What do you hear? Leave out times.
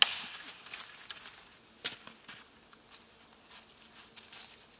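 Dry dead wood snapping and cracking as branches and twigs are broken by hand for firewood, heard as scattered sharp snaps, with sticks knocking together and dry leaf litter rustling.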